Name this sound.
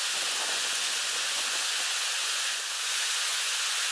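stream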